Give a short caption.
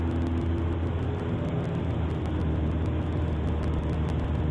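Piper Super Cub's piston engine and propeller droning steadily in flight.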